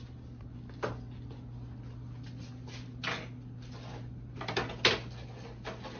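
A few short clicks and rustles of objects being handled, over a steady low hum.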